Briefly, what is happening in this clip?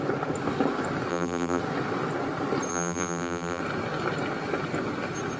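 A vehicle running steadily along a rough gravel track.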